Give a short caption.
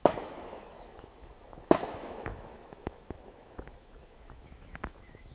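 Leaves and twigs rustling and crackling as someone moves through dense mulberry foliage.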